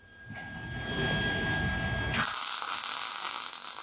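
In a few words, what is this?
MIG welder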